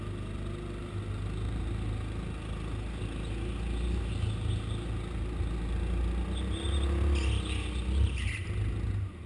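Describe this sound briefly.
Go-kart engine running close to the microphone, its revs rising and falling as the kart laps the track.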